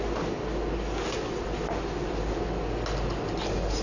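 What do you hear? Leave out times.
Large tailor's scissors cutting through trouser fabric, trimming the excess seam allowance left after taking in the legs, with a few sharp blade clicks over a steady background hum.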